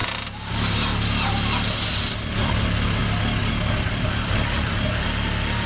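Motorcycle engine idling steadily during a jump-start from another bike.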